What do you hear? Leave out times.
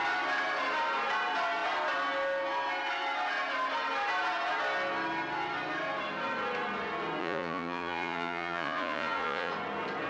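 Change ringing on the tower bells of St Mary-le-Tower, a ring of twelve swung full circle by ringers on ropes. The bells strike in steady, repeating descending rows.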